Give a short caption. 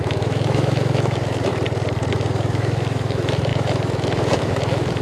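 Small motorcycle engine running steadily at low speed on a rough dirt track, with the bike rattling and clicking over the ground.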